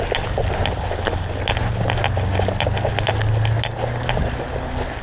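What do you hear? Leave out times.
Mountain bike rolling over a dirt path covered in dry leaves.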